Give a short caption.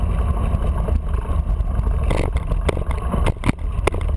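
Steady low rumble of wind buffeting and road vibration picked up by a camera mounted on a moving bicycle, with scattered knocks and rattles from bumps in the pavement.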